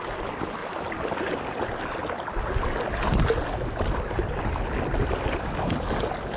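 River water rushing and splashing as a hooked brown trout thrashes at the surface in the shallows. A sharper hit stands out about three seconds in.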